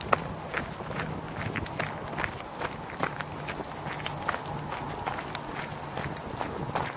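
Footsteps crunching on a gravel road, a person and two small leashed dogs walking, in quick irregular crunches of a few a second over a faint steady low hum.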